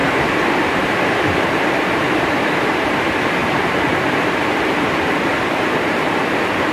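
Heavy rain on a spandek metal roof, heard from beneath through a foil sound-dampening underlayer: a steady, even hiss with no single drops standing out.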